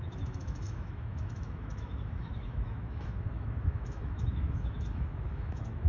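Outdoor ambience: a low, uneven rumble on the phone's microphone, with a louder bump near the end and faint, short, high chirps recurring throughout.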